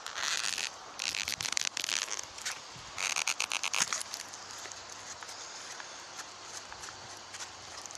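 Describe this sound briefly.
Crackling, scraping handling noise and footsteps from someone walking with a handheld phone.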